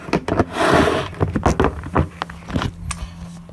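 Handling noise on a tabletop: a short rustle about half a second in and several sharp clicks and taps as small objects are moved about, over a faint steady low hum.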